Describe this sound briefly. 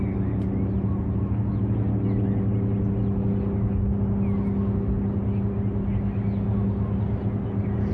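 Scattered bird chirps and calls over a steady low hum.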